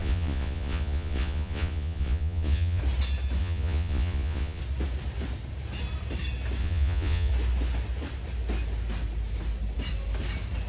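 Loaded coal hopper cars rolling past with a heavy low rumble, their wheels clicking rhythmically over rail joints. Brief high-pitched wheel squeals come about three seconds in and again around six seconds in.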